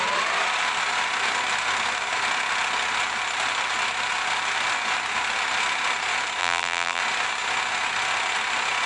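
Milling machine spindle running a 6 mm end mill as it cuts a keyway slot into a 4340 chromoly steel blank: a loud, steady grinding and whirring of the cutter working in the steel.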